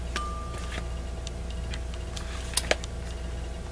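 A few irregular light clicks and taps from thin hardcover picture books being handled and swapped, over a steady low electrical hum.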